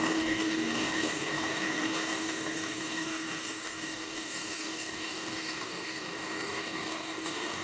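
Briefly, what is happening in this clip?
Band saw running and cutting a curve through a thick wooden board, a steady sawing noise with a hum of several steady tones. Two sharp knocks.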